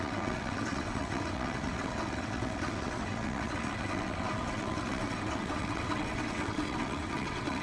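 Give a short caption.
Heavy diesel engine of a pile-driving crane rig idling steadily: a constant low drone with several steady higher-pitched tones.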